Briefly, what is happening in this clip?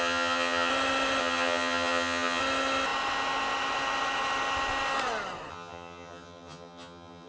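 Handheld heat gun shrinking heat-shrink tubing over a soldered wire joint.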